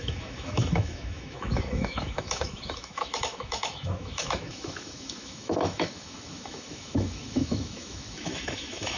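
Irregular run of sharp clicks and clacks from a hand seaming tool crimping a tin lid onto a glass canning jar, and from glass jars set down on a wooden table, with a louder knock about five and a half seconds in.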